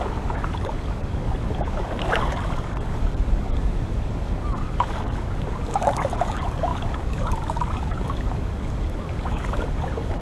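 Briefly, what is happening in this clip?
Small waves lapping and gurgling at the shore.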